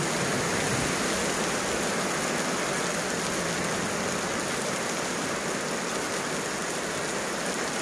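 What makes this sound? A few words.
rain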